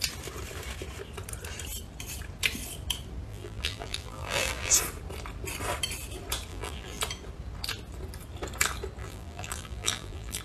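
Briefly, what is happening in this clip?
Close-up eating sounds: chewing and mouth smacks mixed with chopsticks clicking and scraping against the bowl, in irregular sharp clicks with a few louder ones scattered through.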